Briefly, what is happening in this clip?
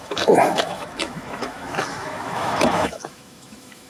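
Handling of tools and loose wood on a wooden floor panel: a few sharp clicks and knocks, with a soft scrape and rustle in between, as a steel carpenter's square and a wooden strip are picked up and laid on the boards.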